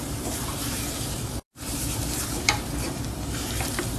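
Wooden spatula stirring and scraping a thick jaggery, dal and coconut filling in a nonstick pan, the filling sizzling softly as it cooks down. The filling is thickening and starting to come together. A few light clicks of the spatula, and the sound drops out for an instant about one and a half seconds in.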